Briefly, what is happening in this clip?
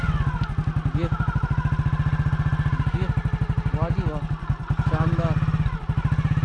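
Motorcycle engine running steadily at low speed.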